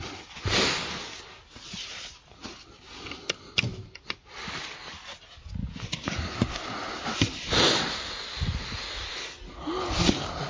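Gloved hands brushing and scooping deep fresh snow, with boots crunching in it: irregular swishing and crunching, and a few short sharp clicks about three and a half seconds in.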